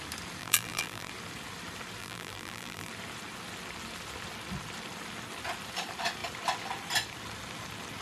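Pork and greens sizzling in a wok with a steady hiss. A metal ladle clinks against the wok twice about half a second in, then scrapes and clinks several times around five and a half to six and a half seconds in.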